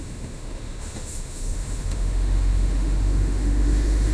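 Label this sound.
truck engine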